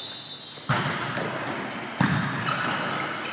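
A volleyball being served and played by hand in a rally, with three sharp hits: about a second in, near the middle, and near the end. A short high squeak comes just before the middle hit.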